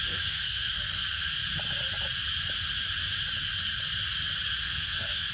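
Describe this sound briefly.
Steady, unbroken insect chorus in two high pitch bands, with a low rumble underneath.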